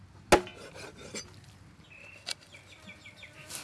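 A knife chopping through a whole stingray onto a thick wooden chopping board: a few sharp knocks, the loudest about half a second in, with lighter taps and cuts after it.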